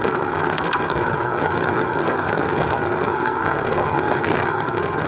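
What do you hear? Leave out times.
Steady rush of tyre and wind noise from a bicycle-mounted camera riding along a street.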